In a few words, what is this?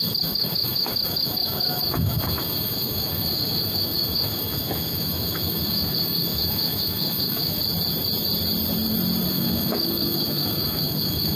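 insect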